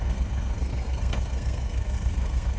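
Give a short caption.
Car engine idling, heard from inside the vehicle as a steady low rumble.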